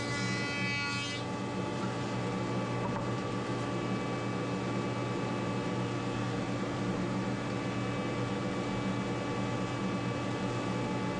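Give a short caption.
Jointer and dust collector running.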